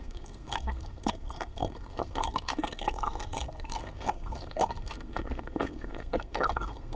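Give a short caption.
Close-miked chewing of jelly candy: wet mouth sounds with many short clicks and pops.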